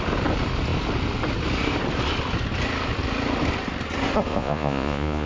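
Motorcycle engine running at low speed on a dirt trail, with steady rumble and wind on the bike-mounted camera microphone.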